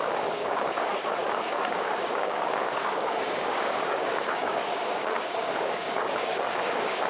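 Steady rush of wind on the microphone of a motorcycle moving at highway speed, with the motorcycle's running noise underneath.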